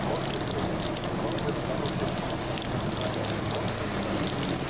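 Heavy rain falling steadily on pavement and standing floodwater, a dense, even hiss.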